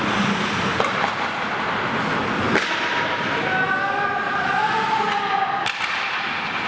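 Ice hockey play on a rink: a steady hiss of skate blades on the ice with several sharp cracks of sticks and puck, a second or more apart. Raised voices call out in the middle.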